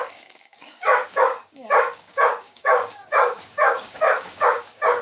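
Pet dog barking in a steady run of short, loud barks, about two a second, some coming in quick pairs.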